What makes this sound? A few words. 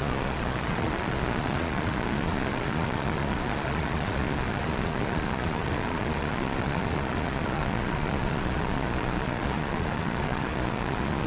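creek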